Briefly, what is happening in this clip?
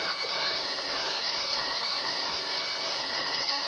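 Three-rail O gauge model trains running on the layout's track, a steady rushing rumble of wheels and motors.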